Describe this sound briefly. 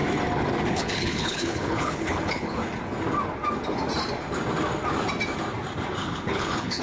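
Breda tram passing close, its steel wheels clicking over rail joints and points.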